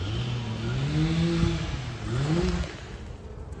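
A motor vehicle's engine accelerating. Its hum rises in pitch for over a second, drops back, then climbs briefly again before fading.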